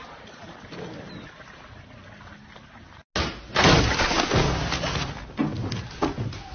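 Loud thumps and knocks with a door-like slam, as a dog bangs against a flap-style pet door from the other side. They come in the second half, after a quieter stretch of outdoor noise.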